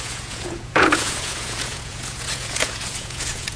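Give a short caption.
Pepper plants rustling and stems snapping as hot cherry peppers are picked off by hand: a handful of sharp snaps over soft leaf rustle.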